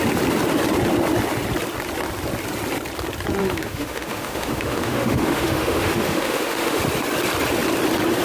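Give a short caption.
Wind buffeting the microphone over the wash of sea waves breaking against a rock breakwater.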